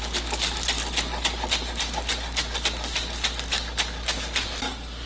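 Chef's knife rapidly chopping green onions on a cutting board: quick, even knocks of the blade against the board, about four a second, stopping near the end.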